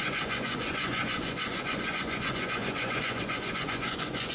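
Stiff-bristled paintbrush scrubbing oil paint into the surface of a plastic scale model aircraft, in rapid, even back-and-forth strokes of about eight a second, blending in a weathered exhaust stain.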